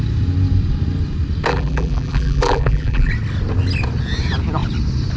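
Two sharp knocks, the louder one a little under two and a half seconds in, over a steady low hum, with a few faint chirps after them.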